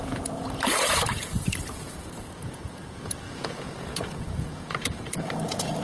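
A short splash about half a second in as the hooked wels catfish stirs the water at the surface, then gentle water sounds with scattered small clicks.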